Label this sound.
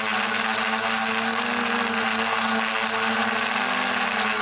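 quadcopter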